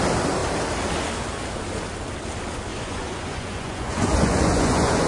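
Small surf waves breaking and washing up the sand at the water's edge, in two surges: one right at the start that fades over a couple of seconds, and another about four and a half seconds in.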